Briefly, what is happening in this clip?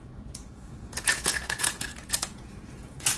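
Diamond-painting drills being handled over a plastic tray: small plastic drill bags crinkling and being snipped open with scissors, and the resin drills rattling into the tray and a storage jar, with many small clicks and taps.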